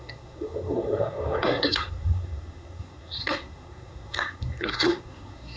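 Putty knife working thick wet roofing cement into a crack: a string of short, irregular sticky scrapes and clicks.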